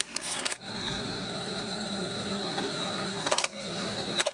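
A steady mechanical hum with several even tones and a thin high whine, broken by short clusters of clicks in the first second, about three and a half seconds in, and just before the end.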